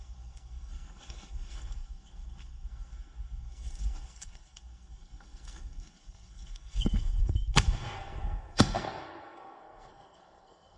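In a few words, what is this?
shotgun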